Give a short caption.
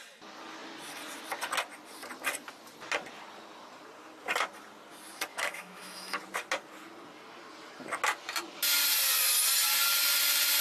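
Power saw cutting wood in several long passes, its whine dipping in pitch now and then, with sharp knocks and clatter of wood and tools being handled between cuts.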